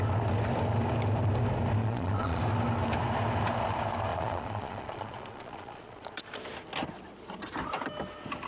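A car driving on a gravel road, heard from inside the cabin: a steady engine and tyre hum that fades as the car slows to a stop about five and a half seconds in. After that come scattered short clicks and knocks.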